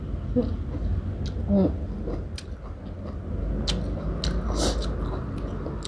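Close-up chewing and wet mouth clicks of a person eating sliced beef tripe dipped in jaew sauce. There is a brief hummed vocal sound about two seconds in.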